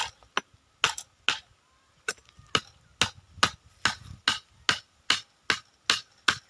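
Hatchet striking a bamboo stake in repeated sharp knocks: a few spaced blows, then a steady run of about two and a half per second from about one and a half seconds in.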